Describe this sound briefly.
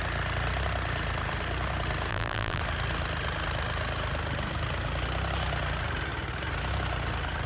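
Diesel farm tractor engines running steadily.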